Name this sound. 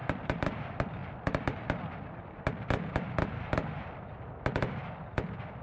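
fireworks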